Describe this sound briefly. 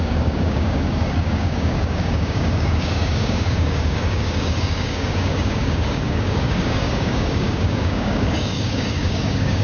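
Train passing, its cars rattling over the rails with high-pitched wheel squeal and bursts of brake hiss, over a steady low drone.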